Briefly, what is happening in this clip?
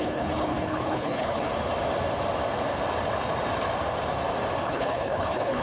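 Freight train of autorack cars rolling past, a steady rumble of steel wheels on the rails with faint humming tones from the wheels that drift slightly in pitch.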